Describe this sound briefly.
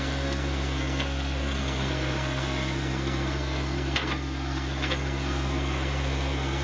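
John Deere 1025R compact tractor's three-cylinder diesel engine running steadily at a constant speed.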